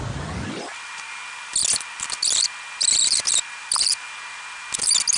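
Mascara tube and wand being handled close to the microphone: short high, scratchy squeaks in clusters, starting about one and a half seconds in.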